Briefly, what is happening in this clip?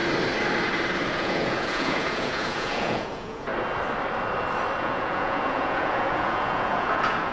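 Steady, loud din of a car assembly hall: machinery and overhead-conveyor noise.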